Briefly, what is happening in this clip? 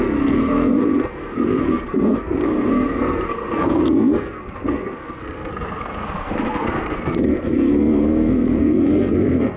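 Beta enduro motorcycle engine running hard under a rider's throttle, revving up and dropping off again and again with many short dips in the engine note.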